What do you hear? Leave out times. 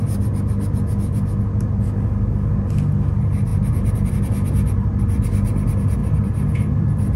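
Wax crayon rubbing on paper while colouring in, over a steady low hum.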